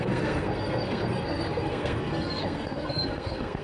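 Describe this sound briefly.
Kobelco SK500LC tracked excavators working, a steady heavy engine drone with the squeal and clank of steel tracks. Knocks come and go throughout.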